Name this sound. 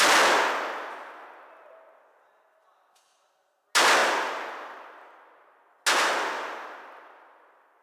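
revolver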